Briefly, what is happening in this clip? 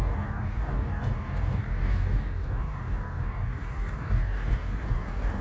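Low, steady rumble of a car's engine and tyres heard from inside the cabin while driving slowly.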